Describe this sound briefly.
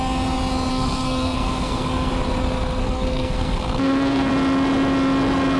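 Sport motorcycle engines held flat out at top speed, about 255 km/h, a steady high engine note under heavy wind rush on an onboard camera.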